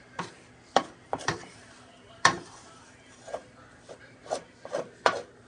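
Wooden spoon knocking and scraping against a stainless steel skillet while breaking up browning ground beef: about a dozen sharp knocks at uneven intervals.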